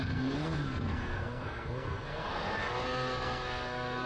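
Ski-Doo snowmobile engine revving, its pitch rising and falling for the first couple of seconds, then climbing to a steady high rev held to near the end as the sled is ridden off through deep snow.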